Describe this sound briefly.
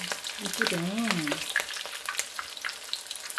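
Battered rapeseed flowers and leaves deep-frying in hot oil: a steady sizzle full of sharp crackles and pops.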